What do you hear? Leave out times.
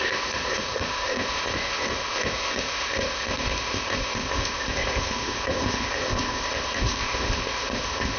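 Keycaps being pressed one by one onto the low-profile optical switches of a Keychron K3 keyboard.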